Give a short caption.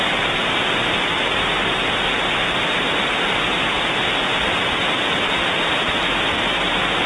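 Steady, even hiss of static from a low-quality outdoor camera microphone.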